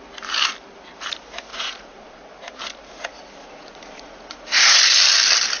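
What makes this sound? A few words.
RC car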